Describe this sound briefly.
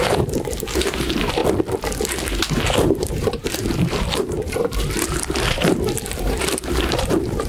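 A rubbery, spiky squishy ball being quickly squeezed, stretched and rubbed in the hands right against a microphone, making a dense, unbroken run of fast scrapes and rubs.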